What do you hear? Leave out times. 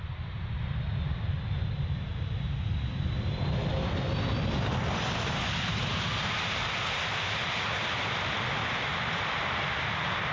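Jet engines of a Boeing 767-300ER landing, almost certainly its Rolls-Royce RB211-524H turbofans.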